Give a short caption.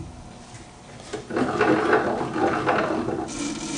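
Scattered clicks and knocks of hand work at a stopped metal lathe.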